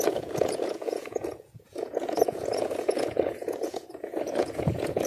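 Plastic toy dump truck pushed by hand over gritty sandy ground, its wheels rolling and scraping with a rough crunching, broken by a brief pause about two seconds in.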